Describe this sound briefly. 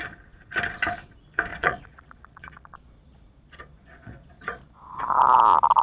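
Zebra doves calling: loud, short cooing phrases a few times, with quick rattling runs of staccato notes between them, and scattered light clicks.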